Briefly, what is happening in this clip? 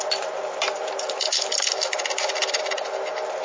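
Intermittent metal clinks, scrapes and rattles of hand tools working on a car's front suspension arm bush and bolts, over a steady background hum.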